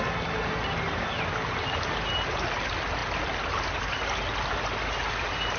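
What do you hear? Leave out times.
Steady rushing outdoor ambience, like a stream running, with a few faint short chirps.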